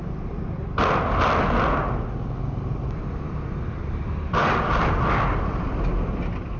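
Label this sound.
steel road plate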